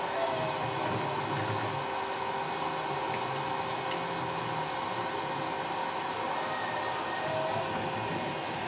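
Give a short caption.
Raise3D N1 3D printer running mid-print: a steady whir of its cooling fans, with faint short motor tones from the moving print head.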